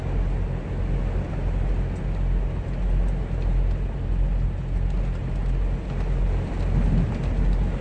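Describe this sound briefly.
Rain falling on the cab and windows of a Kenworth semi truck over the steady low hum of the truck's idling engine.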